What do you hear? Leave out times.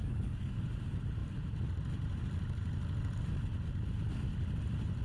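Vehicle engine running steadily on the move, with a heavy low rumble of engine, wind and road noise; it eases slightly part way through.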